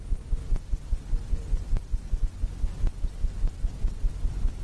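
Fan brush tapped by its corner against a stretched canvas, dabbing on paint: a steady run of short low thumps, about five a second.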